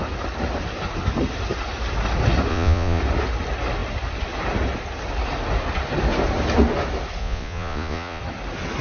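Small fishing boat out in rough seas in a strong west wind: a steady low rumble with wind buffeting the microphone and water rushing and splashing around the hull.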